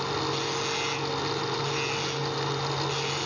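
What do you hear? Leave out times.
Angle grinder with a thin cutoff wheel grinding steel tack welds thin on a plate joint: a steady motor whine under a rasping grind that swells in regular strokes.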